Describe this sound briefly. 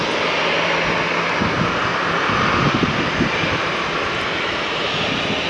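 Twin turbofan jet engines of a Ryanair Boeing 737 running at low thrust as the airliner turns on the runway, a steady rushing hum.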